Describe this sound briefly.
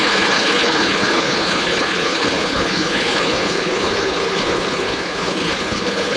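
Handheld hair dryer running steadily, a constant whir of fan and rushing air.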